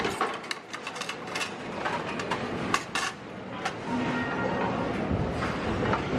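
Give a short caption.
Cafeteria serving-line clatter: plastic trays and stainless-steel cutlery and serving utensils knocking and clinking, many sharp knocks over a steady background of kitchen and dining-hall noise.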